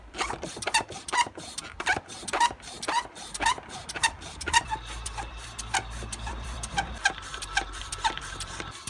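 Hand plunger oil-extractor pump being worked in rapid repeated strokes, about two to three a second, drawing excess engine oil up a hose from the dipstick tube of an overfilled engine.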